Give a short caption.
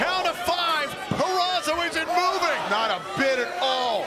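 Arena crowd yelling along with the referee's ten count, many voices shouting at once.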